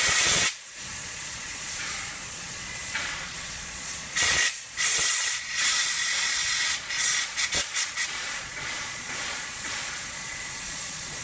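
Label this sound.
steam locomotive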